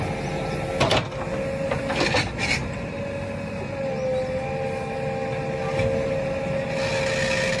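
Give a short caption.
JCB 3DX backhoe loader running steadily with a high, constant whine, its bucket digging and scraping into sandy soil with occasional sharp knocks.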